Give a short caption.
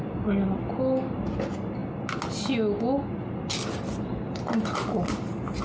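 Short plastic clicks and rustles from a plastic jar of toner pads and its lid being handled, several times. Under them, faint dialogue from a TV drama playing in the background comes and goes.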